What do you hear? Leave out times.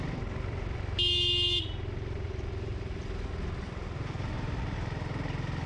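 Motorcycle engine running steadily while riding at low road speed, with wind rush.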